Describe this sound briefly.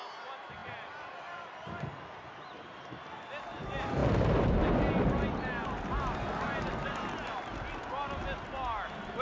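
Large baseball-stadium crowd shouting and cheering, with a couple of dull thuds.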